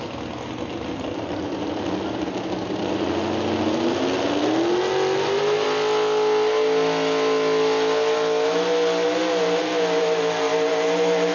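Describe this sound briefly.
4WD pulling truck's engine at full throttle on a pull.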